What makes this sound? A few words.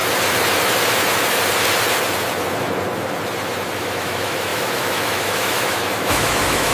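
capsule machine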